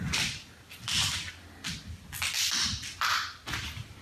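A series of short, irregular scuffing and rustling sounds, about seven in four seconds, each a brief hiss with quiet in between.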